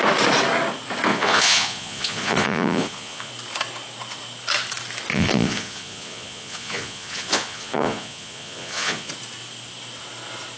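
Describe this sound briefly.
Handling noises as a hard black plastic mount is picked up and set down on a wooden plank.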